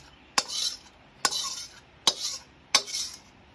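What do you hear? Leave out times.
A spatula scraping out a black kadhai, which is tipped over a steel plate to empty the sticky cooked date jaggery.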